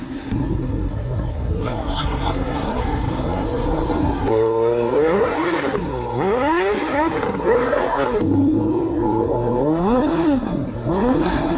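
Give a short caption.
Suzuki GSX-R600 inline-four motorcycle engine powering a kart.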